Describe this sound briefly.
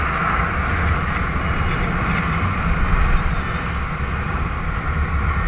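Wind rushing over the microphone in paraglider flight: a steady low buffeting rumble under a hiss.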